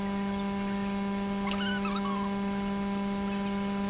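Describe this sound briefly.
Steady electrical mains hum with higher overtones, with a few faint light clicks and taps here and there.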